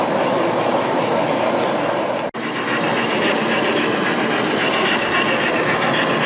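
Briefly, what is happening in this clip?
Model trains running steadily on an exhibition layout.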